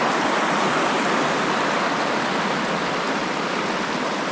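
A small creek running over rocks: a steady, even rush of water.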